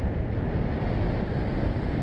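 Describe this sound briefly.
Steady, loud rush of wind over a GoPro's microphone, from the airflow past a tandem paraglider in flight.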